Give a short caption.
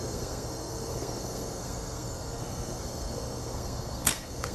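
Homemade hickory-and-bamboo Avatar-style bow loosing a Douglas fir arrow.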